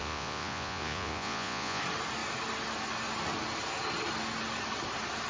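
Steady rushing drone of bakery machinery. A low hum underneath drops away about a second in, leaving a fainter steady tone over the rush.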